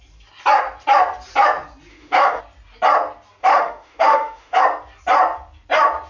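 A dog barking off-camera, about ten sharp barks at roughly two a second, starting about half a second in.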